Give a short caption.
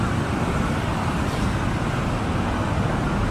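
Mountain river in spate rushing over rocks in white-water rapids.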